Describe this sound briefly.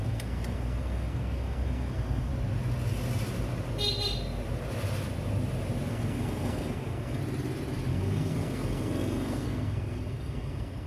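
Steady low rumble of passing road traffic.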